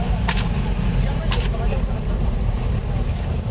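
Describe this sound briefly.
Roadside traffic ambience: a steady low rumble of bus and vehicle engines running, under the chatter of a crowd of voices.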